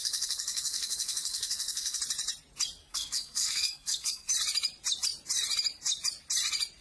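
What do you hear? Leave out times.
Long-tailed shrike (cendet) singing.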